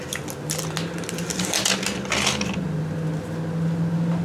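Scattered light clicks and taps from handling a highlighter's packaging, with a quick cluster of sharper clicks around the middle, over a faint steady low hum.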